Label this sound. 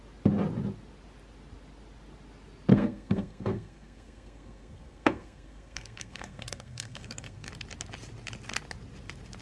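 bonito flakes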